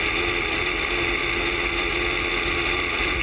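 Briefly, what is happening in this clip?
Supercharged nitro-burning engine of a front-engine nostalgia top fuel dragster idling loudly and steadily.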